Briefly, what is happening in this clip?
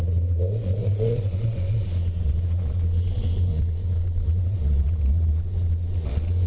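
1979 Volkswagen Golf GTI's engine under race load, heard from inside the cabin as a loud low drone.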